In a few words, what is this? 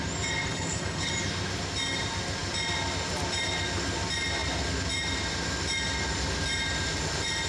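locomotive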